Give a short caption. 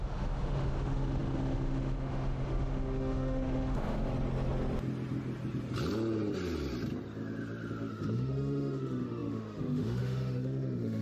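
Nissan GT-R engine heard from inside the cabin at a steady drone.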